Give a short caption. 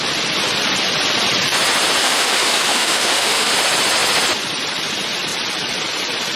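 Suppressed belt-fed machine gun firing long sustained bursts, heard as a continuous rushing roar rather than separate shots.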